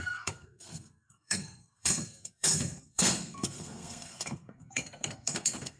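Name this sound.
hand tools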